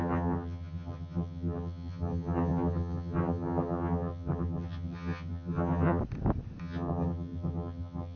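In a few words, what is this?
wind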